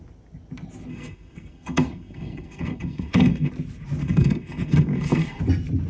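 Hands handling flat-pack furniture parts: a couple of sharp knocks, the loudest about three seconds in, then irregular rubbing and scraping as a thin strip is worked along the edge of a particleboard panel.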